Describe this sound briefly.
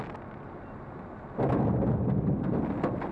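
Farm machinery at work: engines running with the rough, heavy rush of seed potatoes tumbling out of a tipped wooden box into a potato planter's hopper.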